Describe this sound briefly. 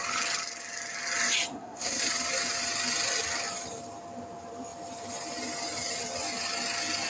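Hand-held rotary sander with a 240-grit disc hissing against a sycamore platter spinning on a wood lathe. The abrasive hiss swells and eases as the sander is worked across the face.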